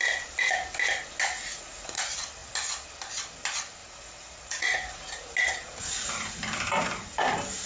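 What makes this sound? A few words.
frying food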